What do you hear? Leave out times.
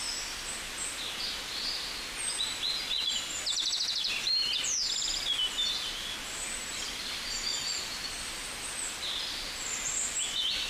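Small birds chirping and twittering in the background: many short high calls and quick trills, some rising or falling in pitch, coming irregularly over a faint steady hiss.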